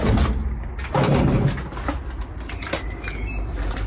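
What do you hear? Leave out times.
Foil-faced sound-deadening liner crinkling and rustling as it is handled and pressed onto a van's bare sheet-metal wall panel, with several sharp knocks on the metal.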